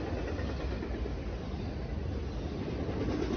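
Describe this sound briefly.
Double-stack intermodal freight cars rolling past on the rails with a steady, loud rumble of wheels and cars.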